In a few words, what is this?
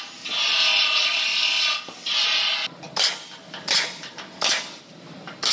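belt sander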